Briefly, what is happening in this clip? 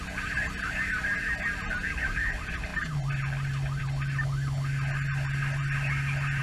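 Pierce fire engine's siren yelping rapidly, heard from inside the cab over the steady drone of the truck's engine.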